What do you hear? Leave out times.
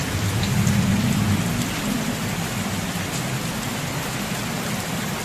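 Heavy rain falling steadily on dense leaves and wet, muddy ground.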